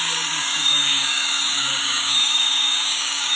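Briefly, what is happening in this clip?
ALLOYMAN 20V cordless leaf blower-vacuum running: a steady high motor whine over loud rushing air.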